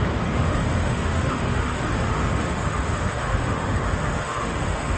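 Diesel freight locomotive working up a steep grade some way off, a steady low rumble.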